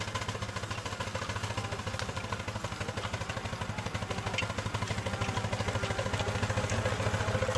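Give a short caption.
Scale-model Case steam traction engine running as it is driven, growing steadily louder as it comes close.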